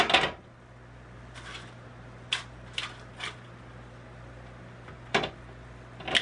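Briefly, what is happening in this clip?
Metal tongs clicking and scraping against the nonstick cooking pan of a Ninja Foodi XL grill as air-fried chicken wings are pried loose and lifted out. The wings are sticking to the unoiled pan. Scattered clicks.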